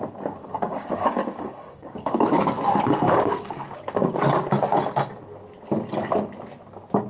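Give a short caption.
Dishes and plastic containers knocking and clattering as they are handled at a kitchen sink, with water sloshing.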